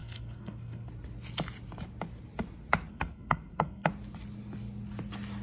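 Scraper clicking and scraping against a palette board as thick gelcoat paste is worked and mixed, with a run of sharp taps in the middle. A faint steady hum lies underneath.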